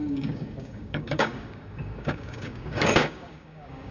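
Metal parts knocking and clinking on a steel tool-cart top, a few separate knocks with the loudest about three seconds in. A brief bit of voice sounds near the start.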